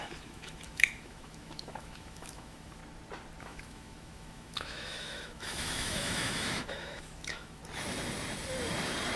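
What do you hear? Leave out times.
Close-miked slurping of thick udon noodles and broth from a wooden ladle.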